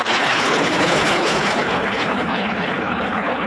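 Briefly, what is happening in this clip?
Eurofighter Typhoon's twin EJ200 turbofan jet engines, loud as the fighter passes overhead and goes away.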